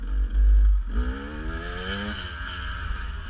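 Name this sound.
dirt bike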